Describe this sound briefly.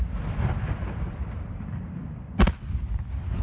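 Aerial fireworks display by Senatore Fireworks: shells bursting in a steady series.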